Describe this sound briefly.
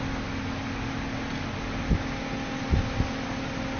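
Steady electrical hum over a fan-like hiss, with a faint high whine.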